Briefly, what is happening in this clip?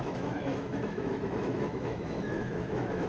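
SheiKra B&M dive coaster train climbing its chain lift hill: a steady, loud clattering of the lift chain.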